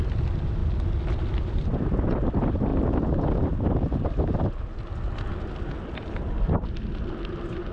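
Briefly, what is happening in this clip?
Wind buffeting the microphone of a GoPro on a moving bicycle, a heavy steady rumble, with the bike's tyres running over the road surface.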